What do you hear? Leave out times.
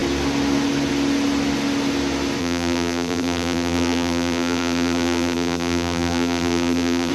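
Steady hum of a small electric motor running, with a constant tone and a faint hiss.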